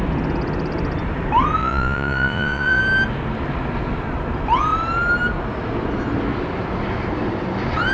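An emergency vehicle siren sounds over a steady low rumble. It gives two rising wails that climb and level off, the first lasting about a second and a half and the second shorter, then switches near the end to a fast up-and-down yelp.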